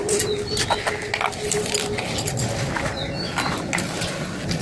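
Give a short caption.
Knife tapping irregularly on a wooden cutting board as green vegetable stalks are chopped, with bird chirps now and then and a faint steady hum.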